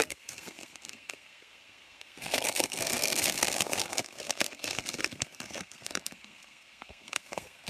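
Chip bag crinkling and rustling as a hand digs in for chips, with scattered clicks and a longer, louder stretch of rustling about two seconds in.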